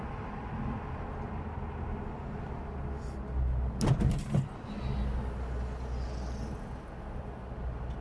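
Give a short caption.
Car driving through city streets: a steady low engine hum and tyre noise.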